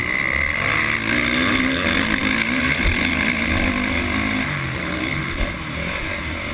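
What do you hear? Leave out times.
Motocross dirt bike engine heard from a camera mounted on the bike, revving up and down over and over as the throttle opens and closes around the track's turns and straights. A constant rushing noise runs underneath.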